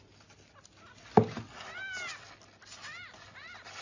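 Newborn kitten mewing: a few short, high-pitched cries that rise and fall, from about two seconds in. A single sharp knock about a second in is the loudest sound.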